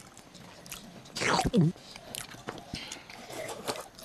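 Noodles being slurped and chewed, with two loud slurps about one and a half seconds in and soft chewing around them.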